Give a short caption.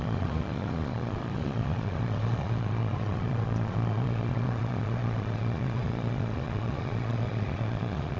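Boat engine running steadily, heard from aboard as an even, low drone that neither rises nor falls.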